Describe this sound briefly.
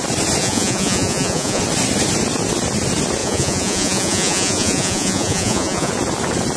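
Floodwater rushing, a steady loud noise that does not let up.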